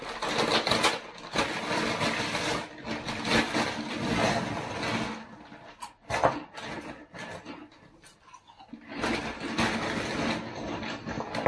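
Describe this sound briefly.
Plastic chip bag crinkling in the hands as it is opened and handled, and chips rattling as they are shaken out of the bag into a bowl. The sound comes in irregular spells with short quiet gaps.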